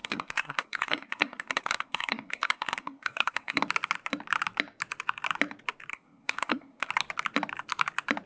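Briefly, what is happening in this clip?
Steady fast touch-typing on a Dark Project KD83a mechanical keyboard: factory-lubed Dark Project g3ms Sapphire linear switches in a steel plate with silicone dampening, under CSA PBT double-shot keycaps, giving a continuous stream of key strikes with a few brief pauses.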